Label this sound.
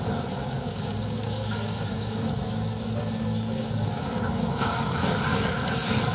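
running water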